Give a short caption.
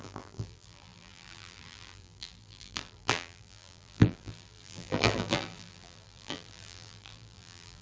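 Metal parts of a 4-inch angle grinder's gear head and armature being handled and set down on a steel workbench.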